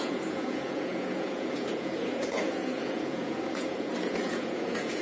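A spoon scooping cooked carrot halva out of a pan and into a dish, with a few scattered clinks and knocks of the spoon against the vessels.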